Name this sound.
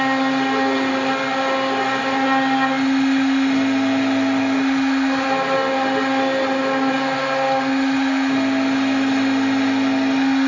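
CNC router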